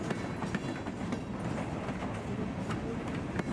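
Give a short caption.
Steel gondola cars of a freight train rolling past, a steady rumble with the wheels clicking over the rail joints.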